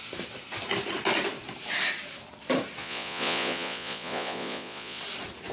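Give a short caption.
Wet cement mix poured from a metal pail and worked over a fresh concrete floor.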